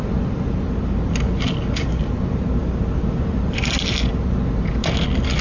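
Light clicks and a short clattering rattle of white dental crowns against a tray of small ceramic sintering beads as fingers pick through them, the sharpest click about four seconds in, over a steady low hum.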